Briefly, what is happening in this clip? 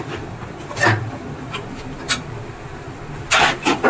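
Handling noise from an induction cooker's copper coil assembly being moved and set down on cardboard.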